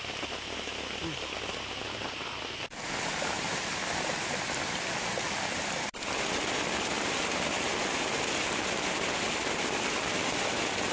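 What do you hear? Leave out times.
Heavy rain falling on tropical forest canopy and undergrowth.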